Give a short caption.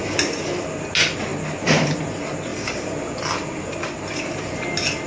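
Fork clinking against a steel plate while eating noodles.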